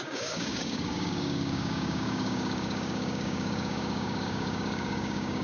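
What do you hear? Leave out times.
A click and a short high beep.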